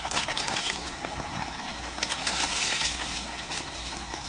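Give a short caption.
A pot of budae-jjigae stew boiling hard on a gas stove, a steady bubbling hiss.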